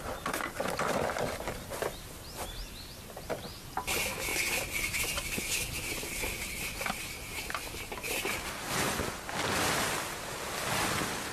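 Clinks and light knocks of camp gear and tableware, then a steady high buzz that starts suddenly and runs for about four seconds, then a burst of tent fabric rustling as the tent is taken down.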